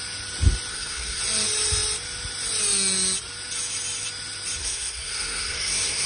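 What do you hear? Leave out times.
High-speed dental handpiece with a green-banded bur grinding the cusps of a plastic typodont molar for occlusal reduction.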